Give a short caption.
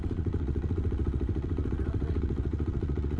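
Motocross bike engine running steadily at one pitch.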